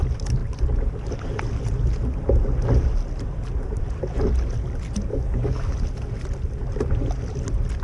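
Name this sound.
kayak paddle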